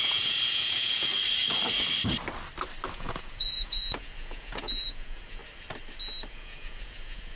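Zero Breeze Mark 2 portable air conditioner's control panel beeping as its buttons are pressed: four short high beeps, two close together, with small clicks of handling. It follows a steady high hiss that cuts off sharply about two seconds in.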